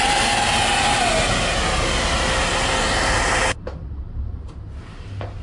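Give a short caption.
Hair dryer blowing over a wet watercolour wash to dry it: a steady rush of air with a steady whine.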